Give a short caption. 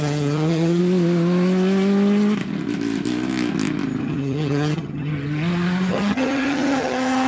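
Rally cars driven flat out on a stage. The engines rev hard, their pitch climbing through each gear and dropping sharply at gear changes and lift-offs several times, over a rough noise of tyres on the road.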